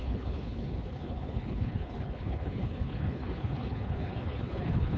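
Steady road noise of a car at highway speed heard from inside the cabin: a low, even rumble of tyres and engine.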